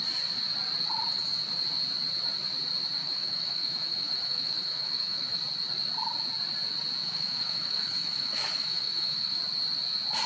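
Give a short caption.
Insect chorus in tropical forest: a steady high-pitched drone. A few faint short chirps come now and then, with an occasional light click.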